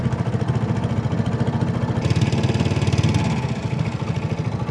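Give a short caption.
Small boat's petrol engine running under way, a fast, even chugging.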